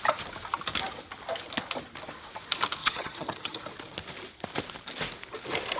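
Irregular crackling and snapping of dry twigs and leaf litter, a quick scatter of sharp cracks with no steady rhythm, as poles are handled and moved through forest brush.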